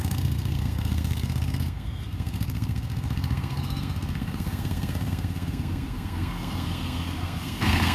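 A bus's diesel engine idling with a steady low rumble. It grows louder near the end.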